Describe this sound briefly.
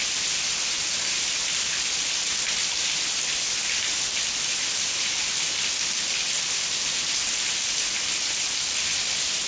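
Steady heavy rain: an even, unbroken hiss of falling drops, strongest in the high range, with a fine patter of individual drops throughout.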